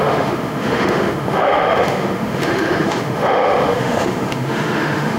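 A person breathing hard while jogging, four puffing breaths about two seconds apart, with a few faint ticks between them.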